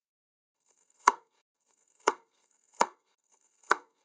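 Kitchen knife chopping down onto a wooden cutting board: four sharp chops, roughly a second apart, as a rolled omelette is sliced.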